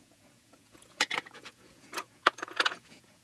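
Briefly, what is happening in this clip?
Light clicks and rattling from handling soldering tools and the circuit board at a workbench, in two short clusters.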